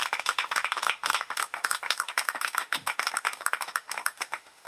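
A few people clapping by hand, the claps thinning out and stopping near the end.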